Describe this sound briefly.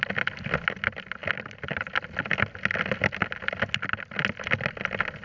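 Rain falling on a sea kayak and its deck-mounted camera: a steady, dense crackle with many sharp ticks as drops strike close to the microphone.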